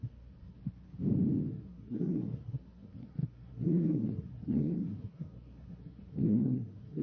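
Bronchovesicular breath sounds heard through a stethoscope: a soft, low rush on each breath in and out, the two about equal in length with a brief gap between them, repeating about every two and a half seconds.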